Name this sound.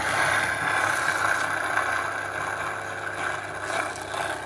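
water flow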